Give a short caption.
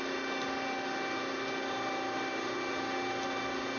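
Amada RG50 hydraulic press brake standing powered up, its pump motor running with a steady hum of several constant tones that do not change.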